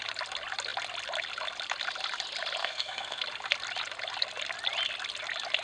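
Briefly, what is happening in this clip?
Water trickling steadily from the upper shell bowl of a concrete garden fountain into the birdbath basin below, a continuous splashing patter.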